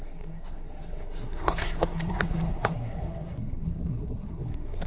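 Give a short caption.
Car engine running low while a tyre rolls over and crushes plastic yogurt cups and hard-candy lollipops in a floral-foam block.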